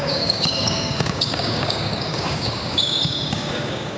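Basketball sneakers squeaking in short, high chirps on a hardwood gym floor, with the sharp knocks of a basketball being dribbled, in a large echoing gym.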